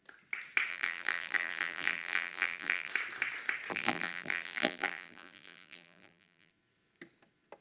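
Audience applause, starting about half a second in and dying away by about 6 s, followed by a couple of light knocks near the end.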